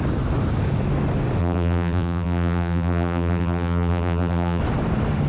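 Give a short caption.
Jet ski running steadily at speed: a constant low engine note under heavy wind noise on the microphone and rushing water from the hull and spray.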